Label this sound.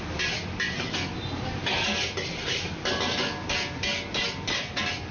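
wok and spatula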